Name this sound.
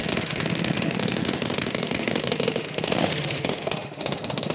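motorcycle engine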